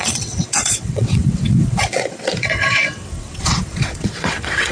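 Scattered small clicks, ticks and clinks of a backpacking stove and cookpot being handled and set up, with a dull low thump at the very start.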